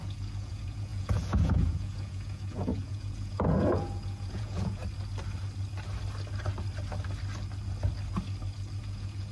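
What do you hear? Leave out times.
Water running at a sink over a steady low hum, with scattered clinks and knocks; four of them stand out louder.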